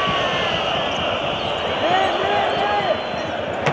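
Basketball arena crowd noise with sneakers squeaking on the hardwood court about two to three seconds in, and one sharp bang near the end as a shot hits the rim.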